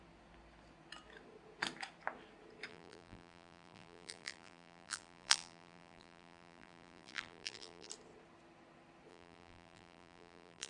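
Scattered small, sharp clicks and taps of clear acrylic plates and a printed circuit board being handled and fitted together, about a dozen of them with the loudest a little past halfway, over the faint steady hum of a fan.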